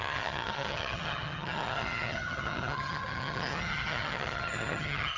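Volleyball rally on a hardwood gym floor: ball contacts and players' footfalls thudding under a steady din of players and spectators calling out and cheering.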